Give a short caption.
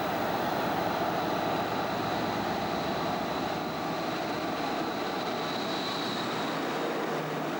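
Class 60 diesel locomotive hauling a train of hopper wagons past at speed.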